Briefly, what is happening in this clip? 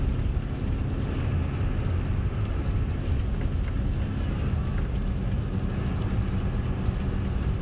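Steady drone of a bus engine and road noise heard from inside the moving bus's cabin.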